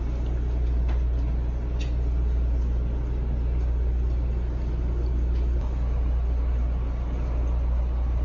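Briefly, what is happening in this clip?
A steady low rumbling hum, strongest in the bass, with a few faint clicks.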